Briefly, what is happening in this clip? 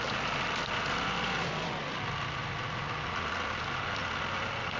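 Engine of an old Case IH loader tractor running steadily as it works in heavy brush.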